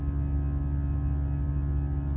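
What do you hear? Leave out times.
Steady drone of an Airbus A320 heard from inside the cabin during the climb: jet engines and airflow, a deep rumble with steady hum tones over it.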